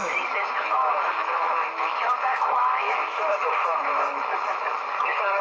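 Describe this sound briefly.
Continuous muffled, indistinct talk.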